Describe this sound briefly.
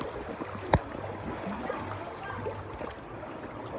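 Water sloshing and splashing as several people wade through a shallow water-park pool channel.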